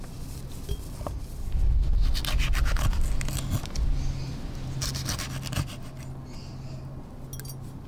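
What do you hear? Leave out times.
Hands handling glass jars and lemon slices.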